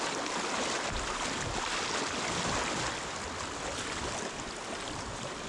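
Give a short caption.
River water rushing and splashing around a kayak.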